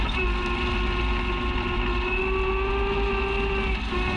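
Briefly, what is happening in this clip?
Side-by-side UTV engine running under throttle, heard from on board.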